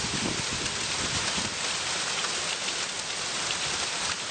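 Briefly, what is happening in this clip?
Heavy wind-driven rain pouring down in a summer thunderstorm: a loud, steady, dense hiss full of fine drop impacts.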